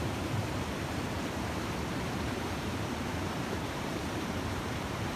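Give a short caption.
Shallow river rapids rushing steadily over rocks and boulders, a constant loud roar of white water.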